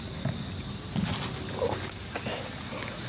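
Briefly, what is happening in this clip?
Steady high-pitched chorus of night insects, with a few rustles and sharp clicks of close handling over it.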